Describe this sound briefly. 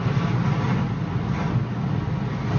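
Steady road and engine rumble of a car heard from inside the cabin while driving.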